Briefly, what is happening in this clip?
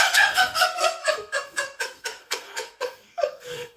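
A person laughing hard.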